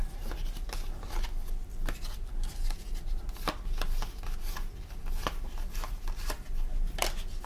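A stack of 1993 Topps baseball cards being thumbed through by hand, the stiff cards sliding and flicking against each other in a run of quick, irregular clicks.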